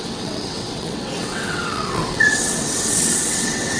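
Odakyu 3000-series electric train pulling away from a standstill. About two and a half seconds in, a sharp high tone sets in and carries on as a steady high motor whine. Just after it comes a loud hiss of air as the brakes release.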